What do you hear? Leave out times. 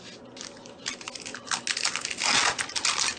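Trading cards and a foil pack wrapper being handled by hand: light clicks and rustles of card stock.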